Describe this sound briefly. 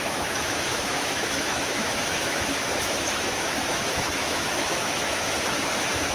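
Tropical rain falling steadily, an even hiss of water with no let-up and no single drops or thunder standing out.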